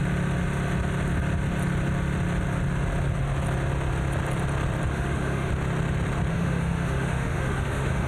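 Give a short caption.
Ducati Scrambler's air-cooled 803 cc L-twin running through a Termignoni full-system exhaust, cruising at steady motorway speed. A loud, even exhaust drone holds one pitch, with no revving or gear changes.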